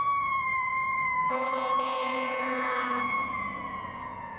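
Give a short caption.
Fire truck siren wailing: it holds a high note.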